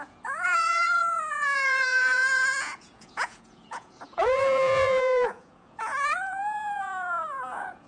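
Husky puppy howling: about four drawn-out, pitched howls with short breaths between, the first the longest, each swelling up and then sliding down at the end.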